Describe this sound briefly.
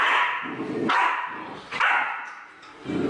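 Siberian husky puppy barking.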